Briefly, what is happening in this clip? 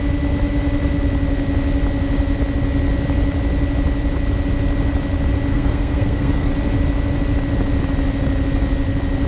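Twin electric motors and propellers of a MyTwinDream FPV model plane running at a steady cruise, a constant droning hum heard from the onboard camera with wind rushing over the microphone.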